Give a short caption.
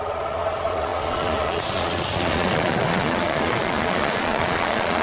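Southern Class 377 Electrostar electric multiple unit running through at speed.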